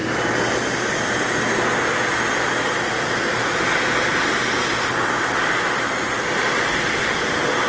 Sound effects > Objects / House appliances
MACHAppl-Samsung Galaxy Smartphone, CU Xlerator Excel Dryer, Dry Off Hands Nicholas Judy TDC
An Xlerator excel dryer drying off hands. Recorded at Target.
wind, Phone-recording, hands, fan, hand-dryer, dry-off